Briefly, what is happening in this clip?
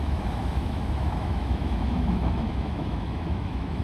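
Steady traffic noise from cars on a wet road, with wind on the microphone adding a low rumble.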